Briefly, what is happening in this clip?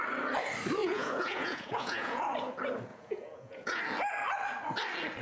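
Yorkshire terrier puppy growling and barking almost without pause while being tickled and held on its back.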